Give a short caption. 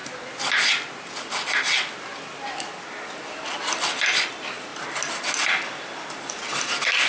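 A kitchen knife slicing through a tomato and knocking down onto a wooden cutting board, about six strokes at uneven intervals.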